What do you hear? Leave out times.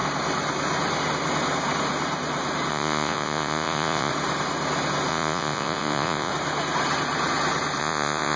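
Fire engine's engine idling steadily with a low, even hum.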